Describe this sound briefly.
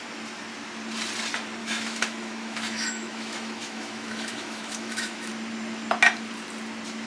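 Metal clinks and knocks of a wire grill basket and a cleaver against a copper tray as a grilled fish is turned out and split open.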